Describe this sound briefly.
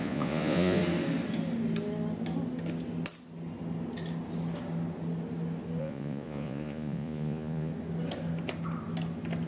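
A steady low mechanical hum.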